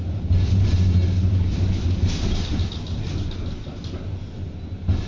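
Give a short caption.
Konstal 805Na high-floor tram running, heard from inside the car: a steady low drone of the running gear with frequent irregular knocks and rattles from the wheels and car body.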